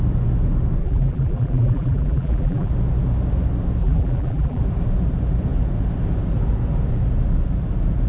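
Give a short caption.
In-cabin sound of a Mitsubishi Space Star 1.2 MIVEC three-cylinder engine pulling steadily at cruising speed, with tyre and road noise from a wet road.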